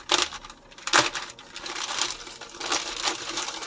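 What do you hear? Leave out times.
Plastic courier mailer bag crinkling as it is handled and cut open.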